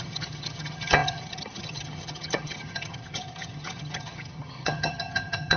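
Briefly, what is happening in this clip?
A metal utensil stirring a thick spice marinade in a glass bowl, with scattered clinks against the bowl.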